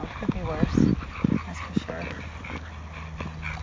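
A dog whimpering and yipping, ending in a run of short, high cries.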